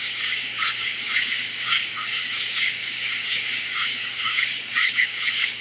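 Southern summer night chorus of katydids, crickets and frogs blended into one dense, continuous sound: a steady high hiss with short loud calls pulsing several times a second.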